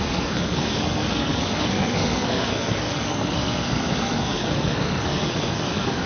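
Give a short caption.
Steady, even machine noise of a valve-bag packing line running, with belt conveyors carrying filled bags. There are no distinct knocks or rhythm, just a constant industrial din.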